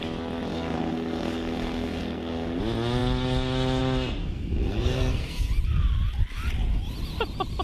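Losi Promoto-MX 1/4-scale electric RC dirt bike's brushless motor whining as it rides. The pitch holds steady, then climbs sharply about three seconds in as the throttle opens, drops, and swings up and down again.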